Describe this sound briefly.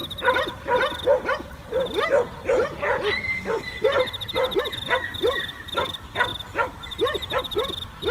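A flock of sheep bleating, many short calls overlapping, with a high pulsing trill coming and going behind them.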